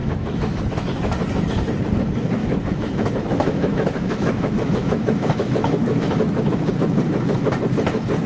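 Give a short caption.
Steam-hauled passenger train running steadily, heard from an open carriage window: a continuous rumble of carriage wheels on the track, with frequent sharp clicks and clatter over the rail joints.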